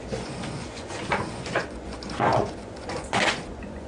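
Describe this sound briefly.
Scattered light clicks and knocks from small objects being handled at a desk.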